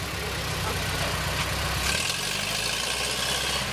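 Vintage car engines idling at close range, a steady low rumble that shifts to a new pitch about halfway through.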